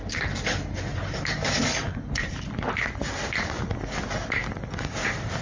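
Plastic push-along ride-on toy car creaking as it is pushed: short clicks, each with a brief squeak, coming irregularly about twice a second.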